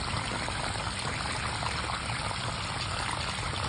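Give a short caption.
Water from a garden hose pouring steadily onto wet soil and gravel.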